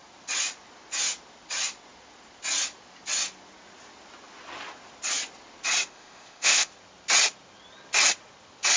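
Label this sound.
spray can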